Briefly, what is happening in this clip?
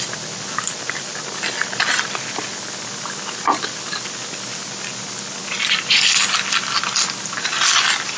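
Raccoons crunching dry kibble: faint, scattered crunches and clicks of chewing.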